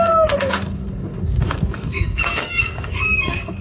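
A rooster crowing: the long held note of its crow trails off and drops in pitch under a second in. A few short, higher chicken calls follow near the middle and later on.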